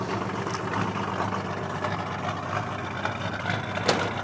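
Nissan SD33T turbo-diesel inline-six in an International Scout II idling steadily, freshly cold-started after sitting for months. A single sharp click sounds about four seconds in.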